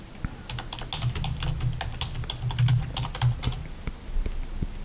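Typing on a computer keyboard: a quick run of keystrokes from just under a second in to near four seconds, with a few stray clicks after.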